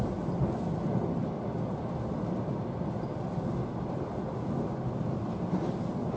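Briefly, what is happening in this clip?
ET2M electric multiple unit running at speed, heard from inside the passenger car: a steady rumble of wheels on rails, with a few brief knocks and a thin high tone above it.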